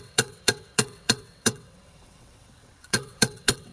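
Sharp, ringing taps of a hand tool struck against a pedal-kit crank arm, knocking it further onto its spindle so both crank arms sit at the same length. About three taps a second: a run of six, a pause of about a second and a half, then four more.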